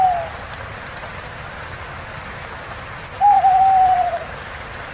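An owl hooting twice: a long even hoot right at the start and a second, slightly wavering hoot about three and a half seconds in, each dropping a little in pitch at the end, over a faint steady hiss.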